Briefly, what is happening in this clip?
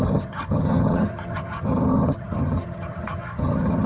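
Dog growling while tugging on a toy.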